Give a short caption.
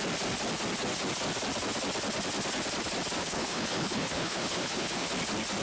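40 mm L/70 autocannon firing continuously in rapid automatic fire, loud shots following one another without a break.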